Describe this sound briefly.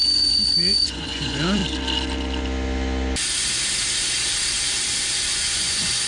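Vacuum brake bleeder running.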